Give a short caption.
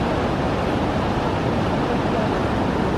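Waterfall and stream rushing at the bottom of a narrow rock canyon: a loud, steady, even wash of water noise.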